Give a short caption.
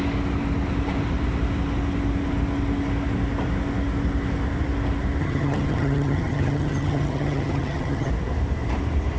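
Passenger train pulling away, heard from an open coach doorway: a steady low rumble of the train running.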